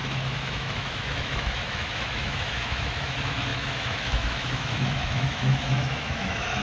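HO-scale model train running along its track, heard from on board: a steady rolling hiss of wheels on rails with a low hum underneath.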